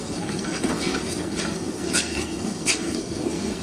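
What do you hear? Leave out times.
Rotary milking parlour in operation: a steady low mechanical rumble from the turning platform and milking equipment, with frequent irregular clicks and metallic clanks.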